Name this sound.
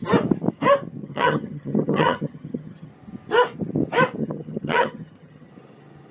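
dog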